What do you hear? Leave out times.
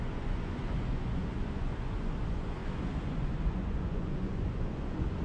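BTS Skytrain train running: a steady low rumble of wheels and running gear.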